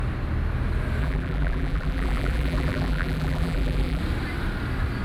Zhonghua Rd., Taitung - Intersection
Traffic Sound, Binaural recordings, Zoom H4n+ Soundman OKM II
Taitung County, Taiwan, January 2014